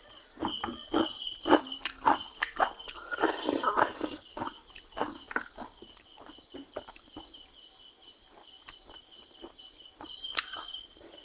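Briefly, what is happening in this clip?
Close-up eating sounds of a person chewing fried masala fish and raw onion by hand: many small wet clicks, smacks and crunches. A steady high insect chirring runs behind.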